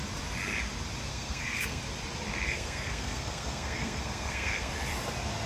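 Mallard ducks quacking faintly: short calls repeated roughly once a second over a steady low rumble.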